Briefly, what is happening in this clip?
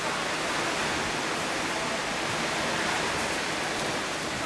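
Type 25Z passenger coaches of a through train passing close by at speed without stopping, making a steady rushing noise.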